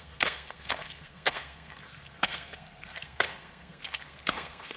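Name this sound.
hoe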